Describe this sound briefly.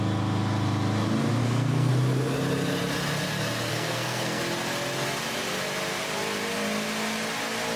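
Turbocharged 2.5-litre flat-four of a 2010 Subaru WRX STI making a full-throttle pull in fourth gear on a hub dyno, revs climbing steadily.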